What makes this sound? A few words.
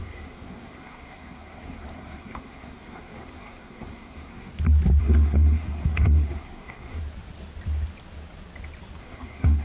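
kayak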